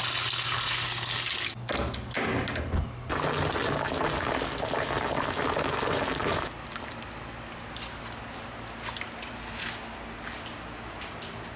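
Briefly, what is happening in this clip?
Water pouring and splashing into a steel wok over pork belly.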